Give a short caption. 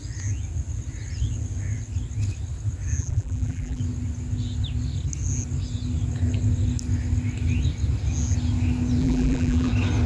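A freight train's electric locomotive approaching from a distance.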